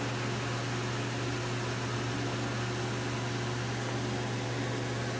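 Steady low electrical hum under a constant even hiss, with no distinct events.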